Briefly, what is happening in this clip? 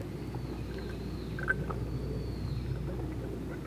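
Campfire crackling with small sharp pops, over a steady low hum. Later come a few louder clinks of a glass.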